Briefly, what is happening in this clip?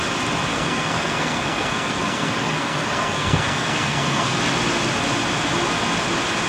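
Steady outdoor city background noise.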